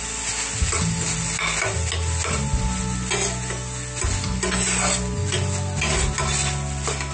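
A spatula scraping and stirring thick tomato-and-spice masala with curd in a stainless-steel frying pan, the paste sizzling in hot oil, with irregular scrapes against the pan.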